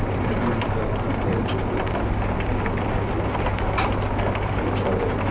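Heavy rain heard through a window, with scattered raindrops tapping on the glass, the sharpest tap about four seconds in, over a steady low hum.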